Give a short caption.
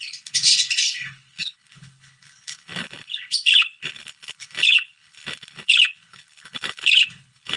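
Budgerigars calling.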